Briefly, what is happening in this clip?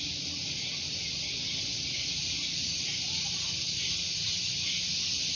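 Cicadas singing in a dense, continuous, high-pitched shrill drone that holds steady without a break.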